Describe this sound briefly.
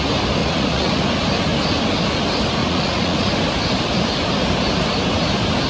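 Flood-swollen river rapids, a steady, loud rush of whitewater crashing through a narrow rock gorge.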